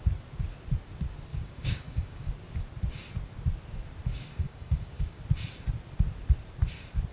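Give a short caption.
Hiker's footsteps climbing a rocky dirt trail, picked up by a body-worn camera.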